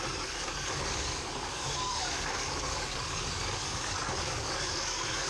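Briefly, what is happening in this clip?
Scalextric slot cars running laps on a plastic track: a steady whir of their small electric motors and tyres, with a few faint clicks.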